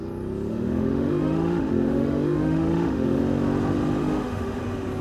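Motorcycle engine accelerating hard, its revs rising through two gears with two quick upshifts about two and three seconds in. About four seconds in the engine note settles and gets a little quieter as the pull eases.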